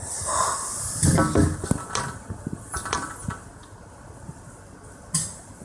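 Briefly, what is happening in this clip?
Wooden Jenga blocks clicking and tapping against each other as a block is worked out of the tower.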